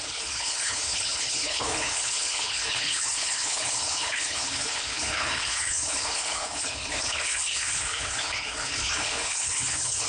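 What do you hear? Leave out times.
Thin potato slices deep-frying in hot oil in a wok: a steady sizzling hiss as the moisture in the freshly added raw slices boils off.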